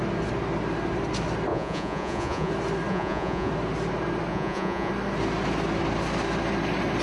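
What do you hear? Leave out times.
Steady low rumble with a droning hum, like running machinery.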